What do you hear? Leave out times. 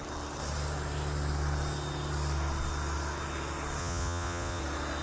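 Active 2.0 electric pressure washer running, its motor and pump giving a steady hum and whine that wavers in pitch, with the hiss of the foam cannon spraying over it.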